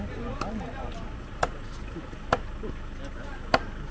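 Large knives chopping meat on a wooden chopping board: three sharp chops about a second apart, the last the loudest, with faint voices behind.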